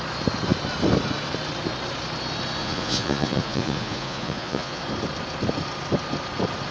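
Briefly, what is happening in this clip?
Heavy diesel engines of tractors and a truck running steadily, with scattered faint knocks.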